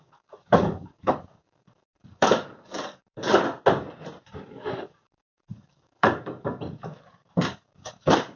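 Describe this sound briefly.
Wooden boards and shelving in a shed being pulled loose and knocked about: irregular bangs, knocks and clatters of wood on wood.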